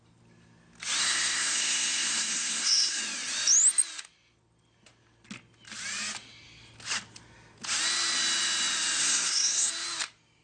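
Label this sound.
cordless drill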